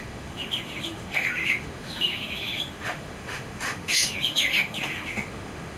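Birds chirping: a run of short, high chirps over several seconds, loudest about four seconds in.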